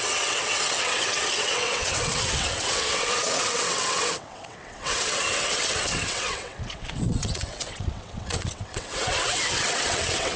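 Traxxas TRX-4 RC crawler on a 3S LiPo, its electric motor and geared drivetrain whining under throttle as the tyres churn through soft slushy snow. The whine cuts out suddenly about four seconds in, then picks up again in uneven spurts with low thumps as the truck tips over in the snow.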